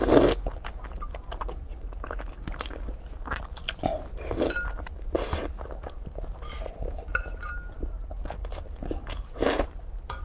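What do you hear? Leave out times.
Eating sounds: a person chewing and biting whole boiled eggs from a bowl of hot-and-sour broth.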